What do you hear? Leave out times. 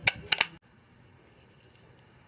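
Clicks from handling a small plastic water-alarm receiver and its wristband.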